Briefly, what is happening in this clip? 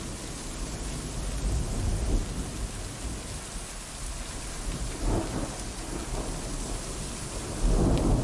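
Steady rain hiss.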